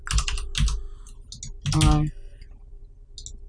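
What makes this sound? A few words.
computer keyboard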